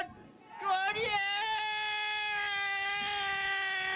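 A man's celebratory shout cheering a try: a short yell cut off just after the start, then after a brief pause one long, loud, held cry of about three and a half seconds at a steady pitch.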